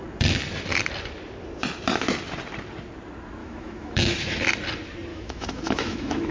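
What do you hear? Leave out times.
Fireworks going off.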